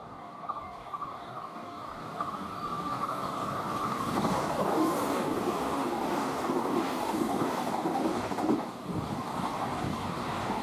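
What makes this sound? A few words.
train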